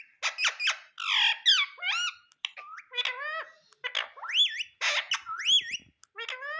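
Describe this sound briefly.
Female Indian ringneck parrot calling in quick series: short harsh squawks mixed with whistled notes that swoop up and down in pitch, with brief pauses between bursts.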